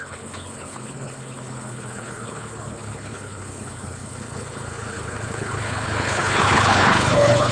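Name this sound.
vehicle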